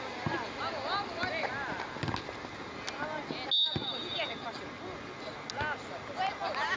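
Players' voices calling across an open football pitch, with a few dull thuds of the ball being kicked. About three and a half seconds in comes a short, loud referee's whistle blast, a single steady high note.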